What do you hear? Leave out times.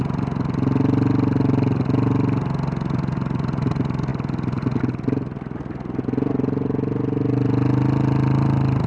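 2021 Husqvarna 701 Supermoto's single-cylinder four-stroke engine with a Wings exhaust, ridden at varying throttle.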